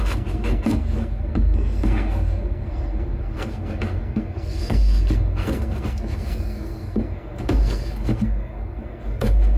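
Scissors cutting and scraping through packing tape along the seam of a cardboard shipping box, with many irregular sharp clicks and snips and dull bumps as the box is handled.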